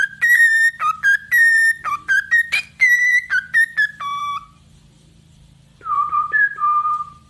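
Cockatiel whistling: a quick run of clear, pitch-jumping whistled notes, then a pause and a shorter phrase of a few notes near the end.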